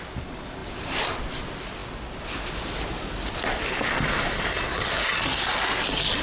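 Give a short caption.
Crinkling of a clear plastic cake film and light clinks of a stainless steel cake ring against a ceramic plate as the cake is handled.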